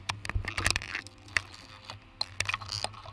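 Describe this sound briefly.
Rain pattering and dripping on the pole-mounted camera and the leaves, a dense run of irregular small taps and clicks with rustling, over a steady low hum.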